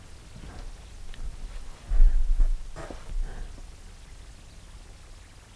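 Soft handling of a tarot card being laid on a cloth-covered table: faint rustles and light taps, with a dull bump and a short rustle about two seconds in.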